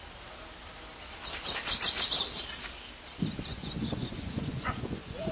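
Wind rumbling on the microphone in open country from just past halfway. Before it come a few quick high bird chirps, and near the end a short rising-then-falling call.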